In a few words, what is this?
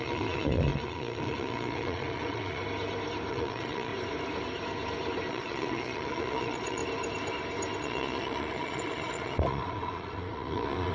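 drill press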